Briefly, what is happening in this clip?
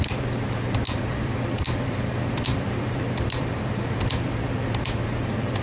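Nikon FM2 mechanical 35mm film SLR handled close up.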